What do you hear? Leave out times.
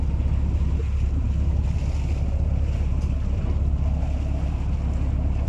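Wind buffeting the microphone over the wash of the sea, with a steady low rumble throughout.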